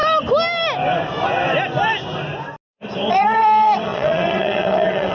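A man's voice calling out in long, drawn-out phrases, typical of an announcer over a public-address system, with crowd noise beneath. The sound cuts out for a moment about halfway through.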